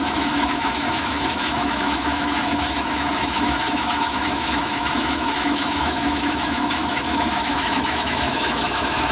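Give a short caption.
Toilet flushing, the water rushing loudly and steadily as the bowl empties and the tank refills.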